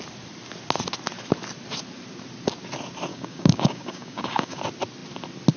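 Scattered knocks and clicks from a phone being handled and set down on the ground, the loudest about three and a half seconds in.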